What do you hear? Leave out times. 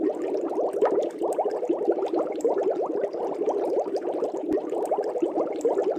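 Water bubbling steadily and evenly, a dense crackle of small bubbles like an aquarium's air bubbler, without pauses.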